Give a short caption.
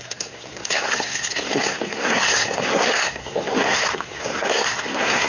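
Golden retrievers splashing and wading through a shallow creek.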